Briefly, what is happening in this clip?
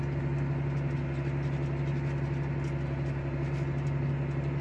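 John Deere tractor engine running steadily under load, heard from inside the cab as a constant low drone.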